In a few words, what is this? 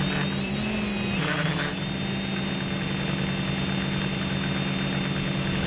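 drone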